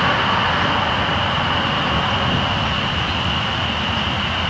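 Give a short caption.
Steady outdoor background noise.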